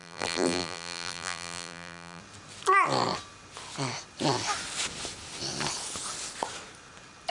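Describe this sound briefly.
Greater Swiss Mountain Dog puppy making play noises: a handful of short growly calls that slide down in pitch, with bedding rustling between them.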